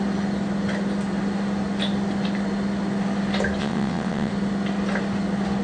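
A few faint, scattered clicks and taps of a silicone pastry brush against a plastic jug and a cake mould as liqueur is brushed onto sponge, over a steady low hum.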